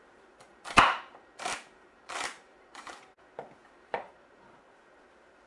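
Chef's knife chopping a celery stalk on a wooden cutting board: about seven separate knocks of the blade striking the board, the loudest about half a second in, stopping about four seconds in.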